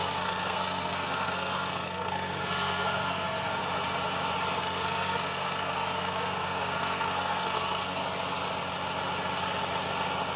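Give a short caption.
An engine running steadily at one speed.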